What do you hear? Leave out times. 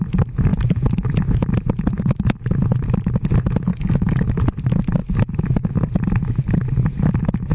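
Heavy wind buffeting and rushing water on the microphone of an action camera riding low on a towed inflatable tube, a dense low rumble broken by constant slaps and crackles of water.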